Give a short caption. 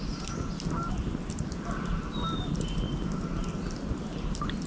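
Wood fire crackling with scattered sharp pops.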